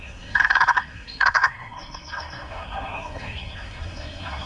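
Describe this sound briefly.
Eastern wild turkey gobblers gobbling again and again.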